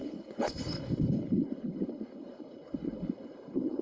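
TaylorMade Stealth driver striking a golf ball off the tee: one sharp crack under a second in.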